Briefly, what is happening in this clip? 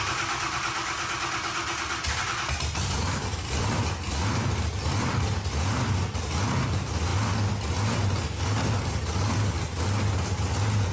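Supercharged, methanol-fuelled monster truck engine starting up on a splash of petrol poured into the supercharger.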